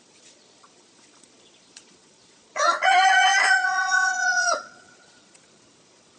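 A rooster crowing once, a single loud call of about two seconds that starts about two and a half seconds in and breaks off sharply at the end.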